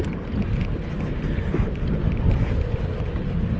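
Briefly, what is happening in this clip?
Wind buffeting the microphone on a slowly moving fishing boat.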